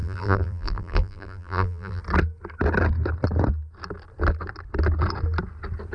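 Rapid, irregular knocks and scrapes of a magnet on a pole being worked against and through a street drain grate, over a steady low rumble.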